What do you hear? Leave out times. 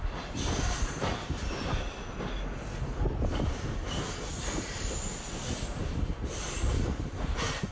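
Wheels of a moving passenger train rumbling and clattering on the rails, heard from an open carriage window.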